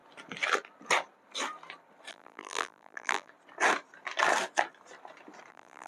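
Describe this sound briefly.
Large paper shipping bag being torn open and crumpled by hand: a series of short, irregular rips and crinkles.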